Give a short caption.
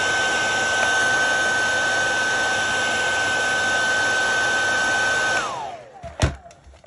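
Hairdryer blowing steadily with a high motor whine while warming the servo's refitted label.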